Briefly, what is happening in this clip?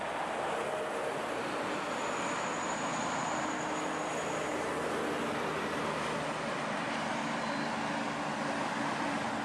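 Highway traffic passing with tyre noise.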